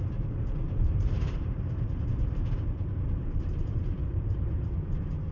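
Steady low rumble of road and engine noise inside a moving car's cabin, with one brief louder noise a little after half a second in.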